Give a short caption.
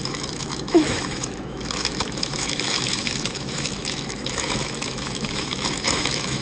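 Crinkly packaging rustling and crackling as hands work a fidget popper toy out of its wrapper.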